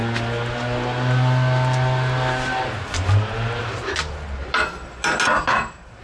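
Pickup truck engine running at a steady idle, rising slightly in level about a second in and fading after about three seconds, followed by several sharp knocks near the end.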